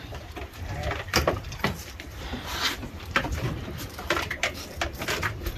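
Deck and water noise on an offshore fishing boat: a low steady rumble under irregular knocks and splashy noises.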